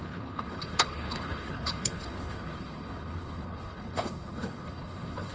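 A handful of short, sharp clicks and light metallic ticks, scattered irregularly over a low steady hum, from tools and parts being handled while disconnecting the engine's intake fittings.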